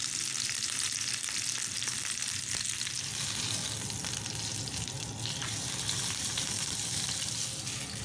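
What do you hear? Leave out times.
Rack of lamb searing in a hot skillet over a gas burner, fat and juices sizzling steadily as the meat browns.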